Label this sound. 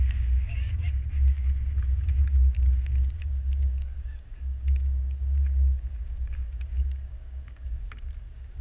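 goose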